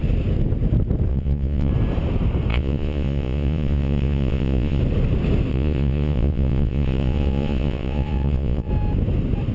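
Steady rush of airflow over the microphone of a paraglider pilot's camera in flight, with three short beeps about seven to eight and a half seconds in.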